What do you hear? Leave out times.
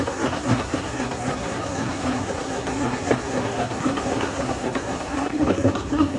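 A motor running steadily, with a constant hum and a rattling texture.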